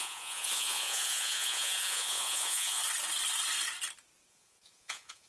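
Nine Micro Drifters ball-bearing toy cars clatter and rattle together down a plastic gravity track for about four seconds before stopping. A few sharp clicks follow near the end.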